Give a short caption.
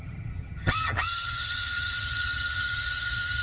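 90-degree pneumatic angle drill with a 1/8-inch bit drilling out a broken exhaust manifold bolt through a guide fixture, running in two bursts over a steady low rumble.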